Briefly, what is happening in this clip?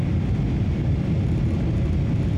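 Steady low rumble of cabin noise inside a Boeing 777-300ER taxiing after landing, from its GE90-115B engines and the airframe rolling on the ground.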